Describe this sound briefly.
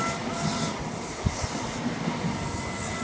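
First Great Western HST (InterCity 125) passing at speed.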